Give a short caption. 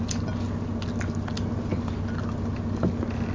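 Close-miked chewing of rice and fried pompano eaten by hand, with scattered small mouth clicks and smacks over a steady low hum.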